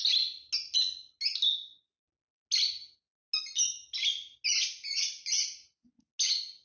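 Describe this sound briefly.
Small pet parrot giving a rapid series of short, shrill, high-pitched chirps, about a dozen in quick clusters with brief pauses between them.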